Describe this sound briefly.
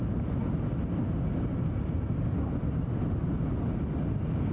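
Cabin noise inside an N700 series Shinkansen running at about 300 km/h: a loud, steady low rumble of wheels, track and air, with a few faint clicks.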